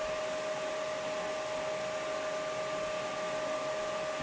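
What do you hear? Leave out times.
Steady whir of a cryptocurrency mining rig's graphics-card fans, with a constant whine running through it.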